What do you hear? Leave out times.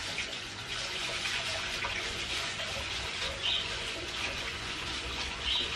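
Kitchen tap running water over rice in a strainer at the sink as the rice is rinsed.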